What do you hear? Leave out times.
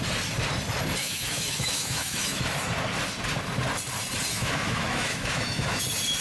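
Freight train of high-sided open wagons rolling past, the wheels clattering over the rail joints in a steady stream of clacks, with a high wheel squeal that comes and goes.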